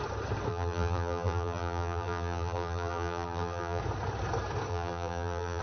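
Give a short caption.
Electric motor driving a size-32 cast-iron meat grinder through two belts, grinding fish heads and bones: a steady motor hum under the rough crunching of the auger forcing bone through the plate.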